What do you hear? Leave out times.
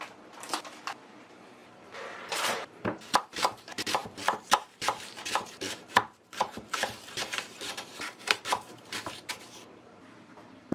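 Kitchen knife cutting apples and limes on a wooden cutting board.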